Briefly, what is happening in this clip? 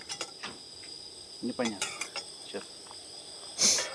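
Insects shrilling steadily at a high, even pitch.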